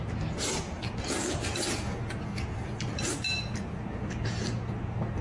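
Eating at a porcelain bowl of noodle soup: slurping from the bowl in a few short bursts, with chopsticks clinking against the porcelain, including one brief ringing clink about three seconds in.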